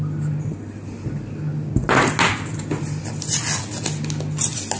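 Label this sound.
adhesive tape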